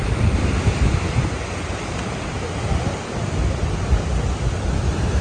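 Seljalandsfoss waterfall pouring over the cliff: a steady rush of falling water.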